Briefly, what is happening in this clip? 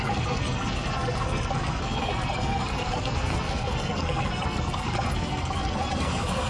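Water running and splashing steadily into the koi pond, a constant trickle.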